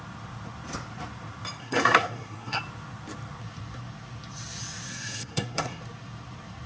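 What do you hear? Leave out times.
Dishes being washed by hand in a stainless steel sink.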